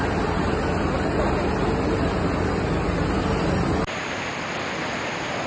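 Torrent of muddy floodwater rushing down stone steps, a loud, steady rush of water. About three and a half seconds in it cuts abruptly to another recording of the flood, a little quieter and lighter in the bass but still a steady rush.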